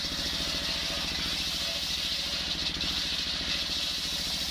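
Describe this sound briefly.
Stationary diesel engine running steadily, belt-driving a large circular saw blade as it rips lengthwise through a hard coconut-palm log. The saw's high cutting noise sits over the engine's rhythmic beat.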